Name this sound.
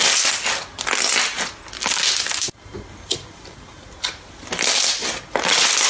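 slime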